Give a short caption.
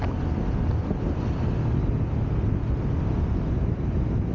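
Honda Click scooter's single-cylinder engine running steadily while riding at road speed, its pitch shifting slightly with the throttle, with wind noise on the microphone.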